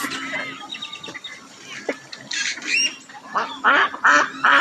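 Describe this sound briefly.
Waterfowl calling.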